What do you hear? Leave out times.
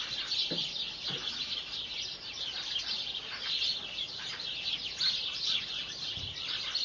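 A dense chorus of small birds chirping without a break.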